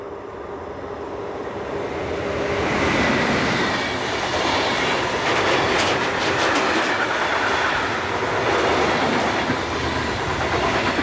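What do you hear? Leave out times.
Freight wagons rolling past on the rails with a steady clatter of wheels.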